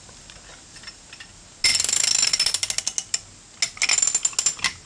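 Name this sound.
ratchet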